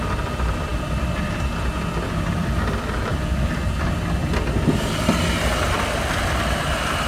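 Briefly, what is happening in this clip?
Mod-T desktop 3D printer printing, a steady low mechanical hum and whir.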